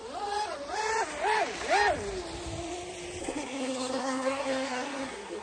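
Twin brushless electric motors of a Minicat 820 EP RC catamaran whining, with four quick throttle bursts rising and falling in pitch, then a steady whine at speed that steps higher about three seconds in and drops near the end.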